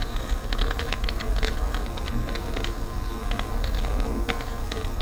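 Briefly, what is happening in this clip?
Computer keyboard keys clicking in an irregular run of keystrokes as an email address is typed, over a steady low electrical hum.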